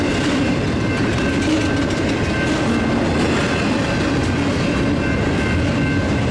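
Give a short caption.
Freight train's cars rolling steadily past: a continuous rumble with the clickety-clack of wheels over the rail.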